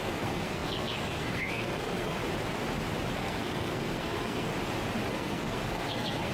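Steady rain falling on a garden. A bird sings the same short phrase twice, two quick high notes and then a rising note, about five seconds apart.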